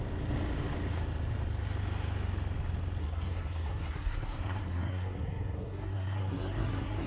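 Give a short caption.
Motorbike engine running steadily at low road speed on a dirt track.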